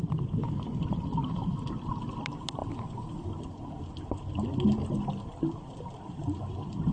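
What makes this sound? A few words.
scuba bubbles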